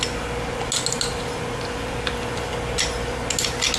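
Scattered light clicks and ticks of a small driver and screws as a brushless motor is screwed down onto a quadcopter arm, heard over a faint steady hum.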